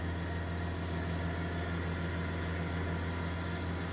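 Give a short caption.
Antonio Carraro TC5800F tractor's engine running under load while driving its offset flail mower, heard from inside the cab.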